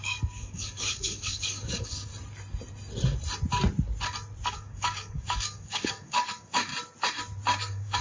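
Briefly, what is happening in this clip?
Hand wire brush scrubbing rust and flaking paint off the metal housing of an old electric pump motor, in quick, repeated back-and-forth scraping strokes.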